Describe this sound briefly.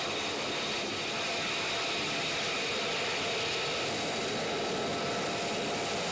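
F-35A Lightning II's Pratt & Whitney F135 turbofan engine idling on the ground: a steady rush of jet noise with constant high whining tones from the turbine.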